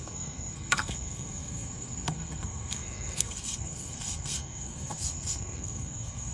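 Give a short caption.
Steady, high-pitched insect trilling. Over it come several sharp clicks and knocks scattered through, as sections of a carbon paddle shaft are handled and fitted together.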